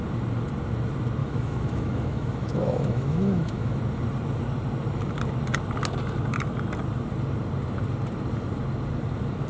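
Steady low engine and road hum heard from inside a car's cabin, with a brief low rising-and-falling tone about three seconds in and a few sharp clicks around five and a half to six and a half seconds in.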